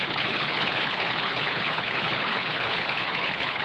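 Studio audience laughing and applauding, steady and loud, on a band-limited 1940s radio broadcast recording.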